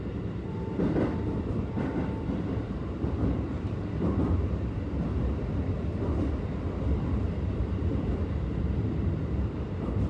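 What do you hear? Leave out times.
Interior running sound of a Keikyu 1000 series stainless-steel train with a Toyo IGBT-VVVF inverter.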